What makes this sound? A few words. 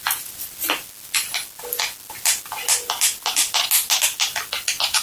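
paint pen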